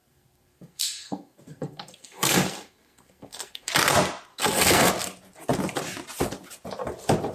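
Box cutter slitting the packing tape on a large cardboard box, then the cardboard flaps being pulled open and the contents shifting, heard as a string of short scraping and rustling bursts starting about half a second in.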